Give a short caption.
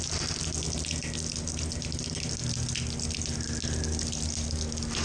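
Apple cider vinegar draining in thin streams from an engine block's coolant passages and splattering onto concrete, an irregular patter of drips and splashes, over a steady low hum. The vinegar was left in the block to loosen rust.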